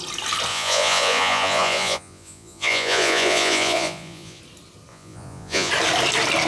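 Water poured from a steel jug into an aluminium pressure-cooker pot, splashing in three separate pours of one to two seconds each.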